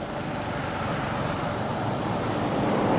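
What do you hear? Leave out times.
Road vehicle passing, its noise building steadily as it approaches.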